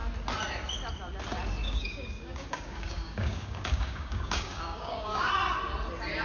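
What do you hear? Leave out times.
Badminton rackets striking shuttlecocks in a reverberant sports hall: sharp, irregular clicks throughout as rallies go on.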